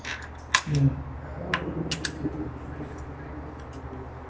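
Scattered light clicks and ticks of a small metal fitting and hand tool being worked on a cable termination head, over a steady low hum.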